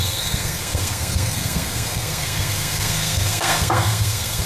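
Shakkar pare dough pieces deep-frying in hot oil in a kadai: a steady sizzling hiss. Near the end two sharp knocks, a third of a second apart, are the loudest sounds.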